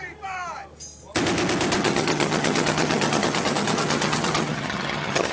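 A long burst of machine-gun fire starts suddenly about one and a half seconds in, running at about ten shots a second for some three seconds, with echo. It then tails off, with one more sharp shot near the end.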